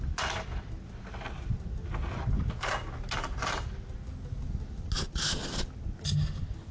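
Irregular knocks, clicks and scraping from a telescoping Doca extension pole as it is bent and wobbled to show how much it flexes.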